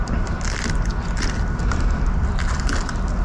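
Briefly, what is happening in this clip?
Knife working along a longnose gar's tough, scaly skin while filleting, giving scattered clicks and crunches.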